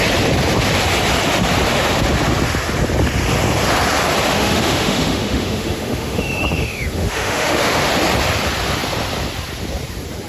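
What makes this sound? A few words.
ocean waves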